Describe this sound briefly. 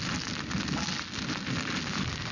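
Kimchi fried rice sizzling on a round griddle, a steady frying hiss.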